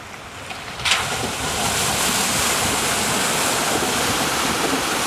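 2019 GMC Sierra AT4 pickup driving through a shallow rocky creek. Its tyres throw up a loud, steady rush of splashing water that starts suddenly about a second in, after a quieter hiss of flowing stream.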